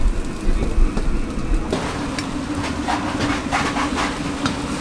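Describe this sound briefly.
Food sizzling as it is stir-fried in a hot pan, with a metal utensil clattering, knocking and scraping against the pan in quick, irregular strokes. A low rumble comes and goes underneath.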